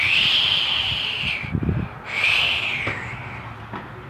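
Two long, breathy whistling sounds, each rising then falling in pitch; the first lasts about a second and a half, and the second comes after a short gap. A few soft handling thumps fall between them.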